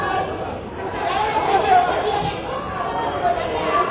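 Indistinct chatter of spectators' voices at a football ground, with no words picked out.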